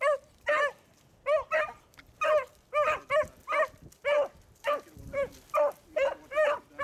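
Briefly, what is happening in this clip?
Beagle hounds giving voice as they work a rabbit's scent trail.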